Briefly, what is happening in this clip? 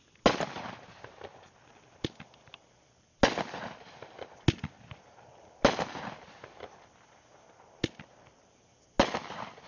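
Firework shells fired in sequence from a rack of cardboard mortar tubes.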